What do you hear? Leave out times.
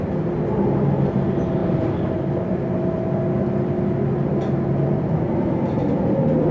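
MAN Lion's City CNG natural-gas city bus heard from inside while driving, its engine and ZF gearbox whining.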